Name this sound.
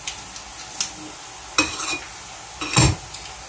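kitchen utensils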